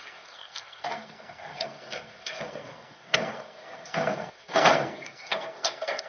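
Wire-mesh grill grate being set down and slid into place on a barrel grill, its metal frame scraping and clinking against the steel drum in a series of light knocks, the loudest about three and four and a half seconds in.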